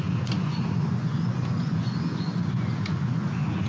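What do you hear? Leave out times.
Small stick campfire burning with a steady low rumble and a few sharp crackling pops, with birds chirping faintly in the background.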